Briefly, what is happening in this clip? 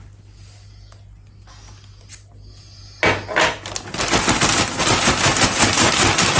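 Plastic zip-lock bag holding crushed biscuit crumbs and melted butter crinkling in a fast run of crackles as it is worked by hand to mix them.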